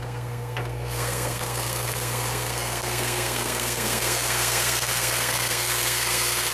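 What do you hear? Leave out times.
Battered shrimp frying in an electric deep fryer: the oil bubbles and sizzles with a loud, even hiss.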